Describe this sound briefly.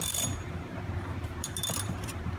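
Ratchet wrench being swung back and forth to tighten the seat belt's upper anchor bolt.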